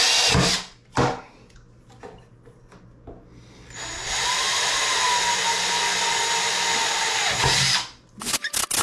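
Cordless drill running for about four seconds as it bores a hole into 1-inch PVC pipe, its motor whine steady until it cuts off. Clicks and knocks of handling come before it and after it.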